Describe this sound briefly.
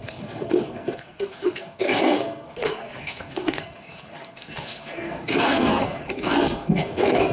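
Two people eating noodles at close range: they slurp and chew in many short bursts.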